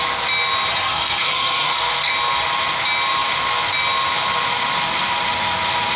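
Sound decoder in an HO-scale brass FT diesel A and B set playing a steady diesel engine sound through the model's small speaker as the units roll slowly. A locomotive bell rings about once a second and stops about three and a half seconds in.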